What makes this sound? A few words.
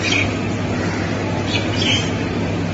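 bird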